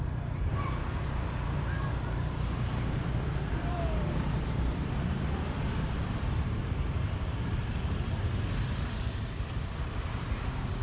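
Steady low rumble and road noise of a car driving slowly through town traffic.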